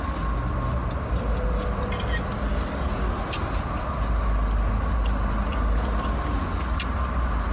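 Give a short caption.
Steady low rumble of a car cabin.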